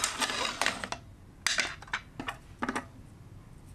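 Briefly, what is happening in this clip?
Clear plastic pen cases handled on a wooden tabletop: a run of sharp clicks, taps and knocks as the cases are opened, shut and set down.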